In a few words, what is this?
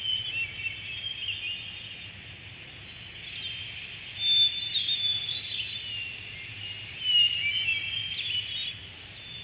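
birds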